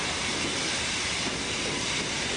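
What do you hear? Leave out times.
Steam-hauled train of coaches behind Jubilee class 4-6-0 45596 Bahamas moving slowly through the station, wheels clicking over the rail joints, with steam hissing from the locomotive. The noise is steady and loud throughout.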